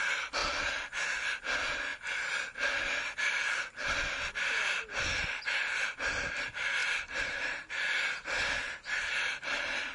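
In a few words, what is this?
breathing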